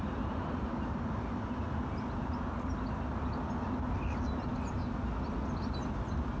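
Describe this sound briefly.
Outdoor park ambience.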